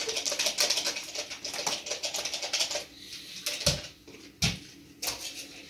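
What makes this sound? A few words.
toy figure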